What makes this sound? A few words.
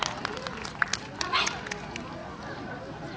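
taps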